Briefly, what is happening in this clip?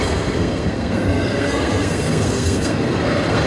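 CSX freight train cars rolling past close by: a steady loud rumble of steel wheels on rail, broken by frequent irregular clanks and high-pitched wheel squeals.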